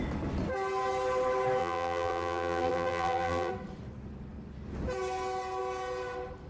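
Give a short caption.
Diesel locomotive's multi-chime air horn sounding a series of long blasts as a passenger train approaches.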